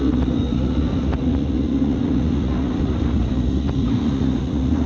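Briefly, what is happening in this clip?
Kawasaki ZX-25R's 249 cc inline-four engine running at steady road speed.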